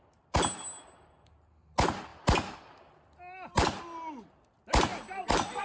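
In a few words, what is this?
pistol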